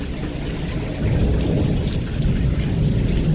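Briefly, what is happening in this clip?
Thunderstorm: steady heavy rain with a dense patter of drops, under low thunder rumbles.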